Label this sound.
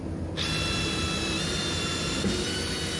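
drill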